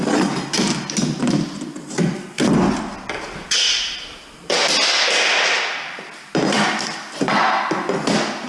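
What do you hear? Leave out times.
A loaded two-wheel hand truck being wheeled and set down on a hard floor, its long boards shifting. Several heavy thuds and many lighter knocks and clatters follow one another throughout.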